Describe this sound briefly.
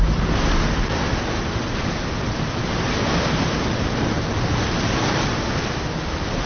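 Wind buffeting the microphone over tidal water moving around the bridge footing: a steady rushing noise with a heavy low rumble that swells and eases a little.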